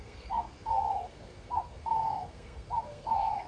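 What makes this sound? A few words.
bird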